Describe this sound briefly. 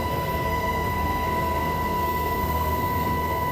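Helicopter in flight heard from inside its cabin: a steady high whine over a low rumble and a rush of rotor and air noise, unchanging.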